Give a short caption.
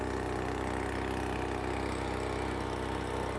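Echo PB-2620 handheld leaf blower's small two-stroke engine running steadily.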